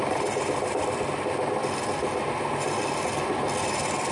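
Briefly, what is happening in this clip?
A wood-turning chisel cutting a spinning wooden spindle on a lathe: a steady rough scraping as the shavings come off, growing harsher in short spells as the tool is worked along the piece.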